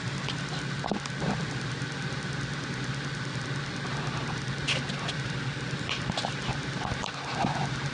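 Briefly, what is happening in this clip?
Handling noise around a plastic snake tub and its aspen shavings: scattered sharp taps and clicks, several in quick succession in places, over a steady low hum.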